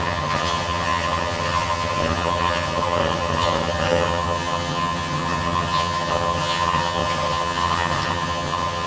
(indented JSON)
{
  "title": "Belfast, Reino Unido - Rain at Kelly's Cellars",
  "date": "2013-11-28 21:44:00",
  "description": "ANother rainy night outside Kelly's cellars on Belfast city centre.",
  "latitude": "54.60",
  "longitude": "-5.93",
  "altitude": "10",
  "timezone": "Europe/London"
}